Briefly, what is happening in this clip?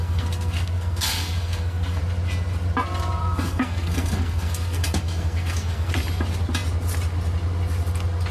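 Scattered knocks and clanks from a five-head bulk vending rack on a metal stand being lifted and carried.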